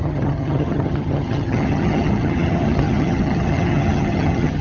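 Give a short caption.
Passenger vessel's engine running with a steady drone of several even low tones, over the rush of the wake along the hull.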